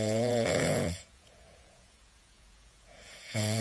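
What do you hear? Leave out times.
A husky snoring in its sleep.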